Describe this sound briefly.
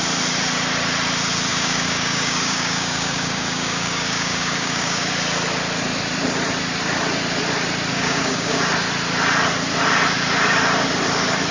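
Pressure washer spraying water in a steady hiss, with a steady low hum running underneath.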